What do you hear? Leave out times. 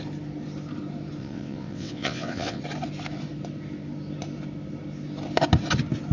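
Handling noise of a printed cardboard display card being picked up and turned over.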